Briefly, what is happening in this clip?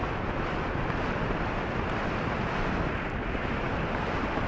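Wind rushing over a helmet-camera microphone at a gallop: a steady, even roar of wind noise.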